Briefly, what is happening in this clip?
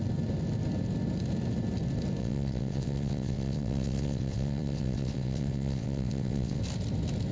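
Airbus A320's jet engines spooling up to takeoff power, heard from inside the cabin.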